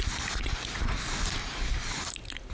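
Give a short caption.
Dry ASMR mouth sounds made right at the microphone.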